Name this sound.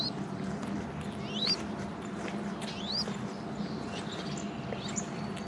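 songbird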